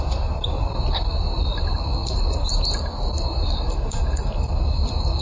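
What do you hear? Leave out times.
Outdoor neighbourhood ambience at a backyard bird feeder.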